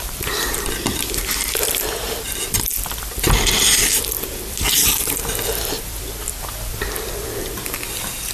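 Close-miked eating sounds: chewing and crunching, with irregular sharp clicks and scrapes of chopsticks against a steel plate as noodles are picked up.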